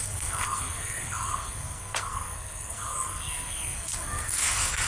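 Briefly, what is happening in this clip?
Outdoor garden ambience.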